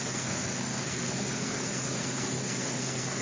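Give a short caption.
Five-fan gravity separator running.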